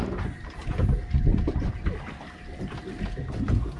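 Wind buffeting the microphone and water sloshing against the hull of a boat drifting at sea, with a few sharp knocks on the deck.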